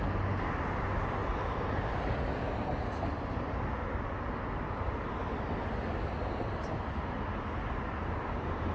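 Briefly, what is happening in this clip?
Car driving through city traffic.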